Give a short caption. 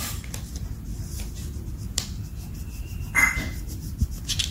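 Coloured pencil shading on paper, a soft scratchy rubbing, with a few light knocks against the table.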